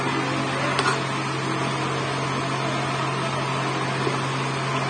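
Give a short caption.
A steady low hum throughout, with two light knocks of a steel mesh sieve being tapped while gram flour is sifted.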